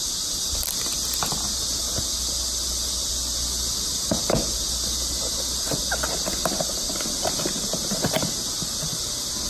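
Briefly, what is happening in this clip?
Cardboard packaging being handled: box flaps, an inner box sliding out and wrapping rustling.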